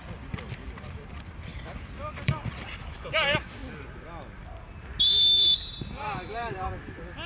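Football players shouting on the pitch, with a single sharp thump about two and a half seconds in. A referee's whistle blows once, briefly, about five seconds in.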